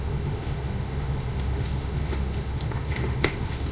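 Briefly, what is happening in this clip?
A cat crunching dry kibble: scattered crisp crunches and clicks.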